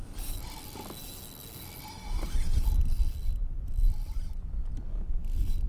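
Spinning reel cranked to retrieve line, a mechanical whirring with a faint whine, for about three seconds. A low rumble grows from about halfway through and is the loudest sound.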